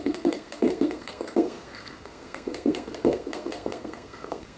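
Metal utensil clicking against the inside of a glass tumbler while stirring egg and flour into a thick batter, a few strikes a second. The strikes pause briefly in the middle and thin out near the end.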